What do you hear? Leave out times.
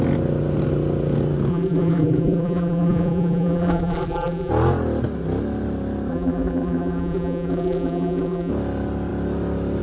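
Off-road vehicle engine running and revving.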